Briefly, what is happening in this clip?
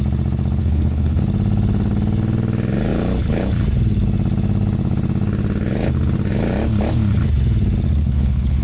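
Royal Enfield Interceptor 650's parallel-twin engine idling through an AEW TE 102 aftermarket exhaust with the dB killer removed. The throttle is blipped several times, up to about 4000 rpm, each rev rising and falling back to idle.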